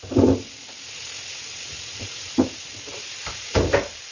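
Steady hiss with three short dull knocks and bumps from someone moving about and handling things on a tiled bathroom floor.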